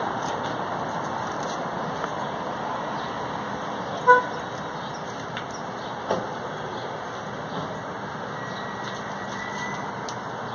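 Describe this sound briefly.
Steady background traffic noise from a street below.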